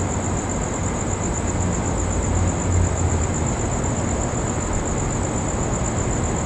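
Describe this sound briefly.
Steady, high-pitched chorus of night insects trilling without a break, over a low, even rumble.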